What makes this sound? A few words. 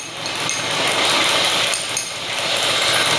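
car engine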